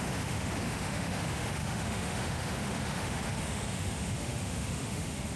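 Steady rushing of water from Low Force waterfall on the River Tees.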